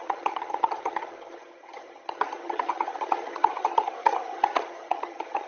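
Stirring a thick mayonnaise-and-cream garlic sauce in a plastic container: quick, irregular clicks and taps of the utensil against the sides, pausing briefly about two seconds in.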